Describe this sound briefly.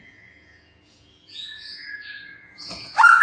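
White-rumped shama (murai batu) singing: faint whistled notes.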